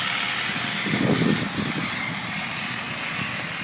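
Medium-duty pickup truck carrying a roll-off dumpster driving past, its engine and tyres loudest about a second in, then fading as it moves away.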